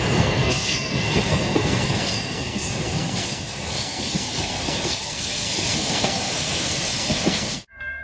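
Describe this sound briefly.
Double-stack intermodal freight train cars rolling past at speed: a steady, loud rumble and rattle of steel wheels on rail, with scattered clicks over the rail joints.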